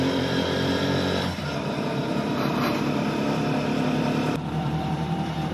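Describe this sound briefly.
Motorcycle engine of a three-wheeled motorcycle taxi running under way, heard from the passenger cabin.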